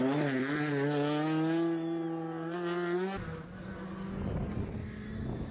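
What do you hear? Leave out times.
Rally cars, among them a Renault Clio, a Ford Fiesta R5 and a Skoda Fabia R5, driven hard past one after another; engine notes climb and fall through gear changes and braking for corners.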